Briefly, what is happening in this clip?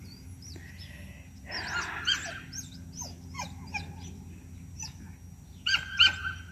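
Birds chirping and calling in short, scattered notes, over a steady low background hum.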